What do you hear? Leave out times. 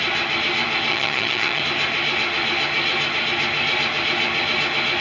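Starter motor cranking the carbureted engine of a 1981 Buick Regal over steadily without it firing. This is a deliberate dry crank after long storage, pushing oil through the galleries to the bearings so that the engine does not dry start.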